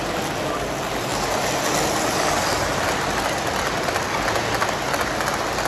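HO scale model train with blue ICF coaches rolling past on its track: a steady rumble of wheels on rail that swells as the coaches go by, about two seconds in, with faint clicks.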